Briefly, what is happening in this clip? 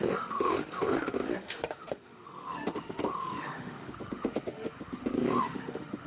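Trials motorcycle engine revving in short bursts as the bikes pick their way up a rocky section, with knocks and clatter from the tyres and frame striking rock.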